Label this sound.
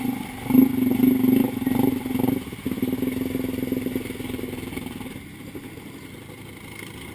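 ATV engine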